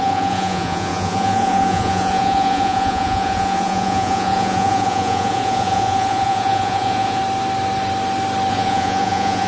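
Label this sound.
vacuum cleaner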